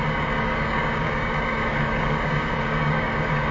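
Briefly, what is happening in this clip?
Helicopter running on the ground, engine and rotor making a steady, unchanging hum with several constant tones.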